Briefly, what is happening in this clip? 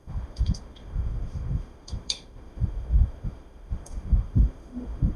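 Irregular light knocks and sharp little clicks of tools and small parts being handled as a MacBook Pro A1990 laptop is screwed back together.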